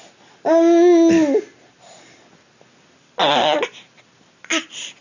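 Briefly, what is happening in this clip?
Baby babbling and squealing in play.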